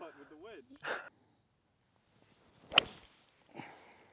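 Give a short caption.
Brief voices and laughter.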